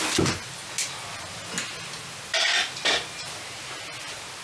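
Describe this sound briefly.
Scattered light clinks and rustles as an artificial Christmas tree hung with ornaments and string lights is handled and untied.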